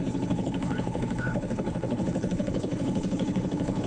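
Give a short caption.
Wooden river boat's engine running steadily at close range, a fast, even chugging.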